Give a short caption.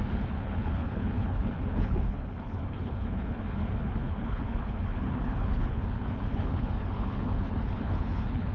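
Steady road and engine noise heard from inside a moving vehicle at highway speed, mostly a low rumble.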